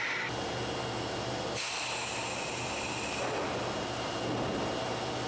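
Subway train running along the platform: a steady rush of wheel and running noise with a high electric motor whine whose tones shift about one and a half seconds in.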